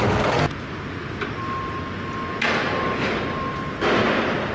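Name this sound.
excavator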